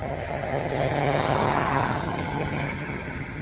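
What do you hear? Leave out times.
Road traffic.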